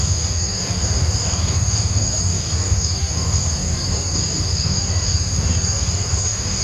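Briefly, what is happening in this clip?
Steady high-pitched insect chorus: two even drones that never break, over a low steady rumble.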